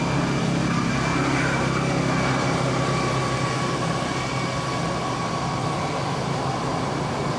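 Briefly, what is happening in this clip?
Road traffic.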